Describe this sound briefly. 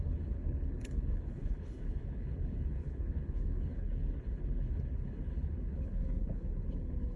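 Car driving in city traffic: a low engine rumble while nearly stationary.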